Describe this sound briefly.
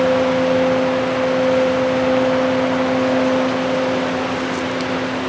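Steady hum of a passing cargo ship's engines and machinery.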